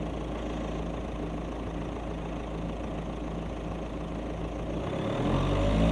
Sound effects > Vehicles
bluehdi rev hold
2022 Peugeot 1.5 BlueHDI diesel engine idles and holds varying RPMs up to 4,000, then the throttle is dropped. Recorded with my phone.